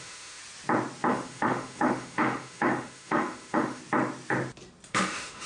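Kitchen knife slicing a cucumber on a wooden cutting board: about ten even chops, a little under three a second, each a knock of the blade through to the board. Near the end, a crinkly rustle as the sealed lid is peeled off a plastic tub.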